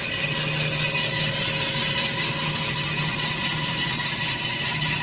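Tissue paper converting machinery running in the factory: a steady mechanical hum and hiss with a faint constant whine, unchanging throughout.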